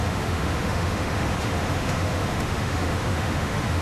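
Steady in-flight cockpit noise of a Beechcraft Premier I light business jet: an even rush of airflow over a low engine rumble, with a faint steady hum.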